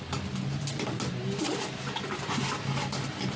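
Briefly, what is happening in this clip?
Scissors snipping and cutting at the packing tape and flaps of a cardboard box: irregular sharp clicks and crunches.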